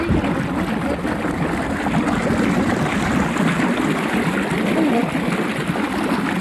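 Water gushing and churning steadily in a small concrete tank, a constant rushing wash.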